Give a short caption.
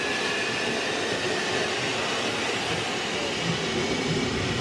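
Class 50 steam locomotive pulling away slowly: a loud, steady hiss of steam venting low at the cylinders.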